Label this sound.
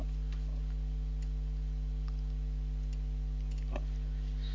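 keyboard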